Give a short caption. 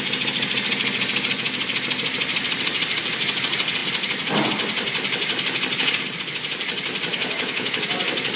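Small double-acting single-piston engine running on compressed air: a loud, steady hiss of air rushing through it, pulsing rapidly as the flywheel spins.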